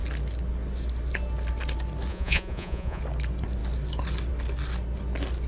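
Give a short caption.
Close-miked biting, crunching and chewing of crispy cheese-coated Korean fried chicken: a steady run of small crackling crunches.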